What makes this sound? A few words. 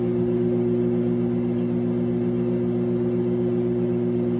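microwave oven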